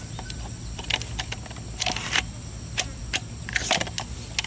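Scattered light clicks and knocks from a Novritsch SSG24 spring airsoft sniper rifle being handled and aimed, with one sharper click about three seconds in and a short cluster near four seconds.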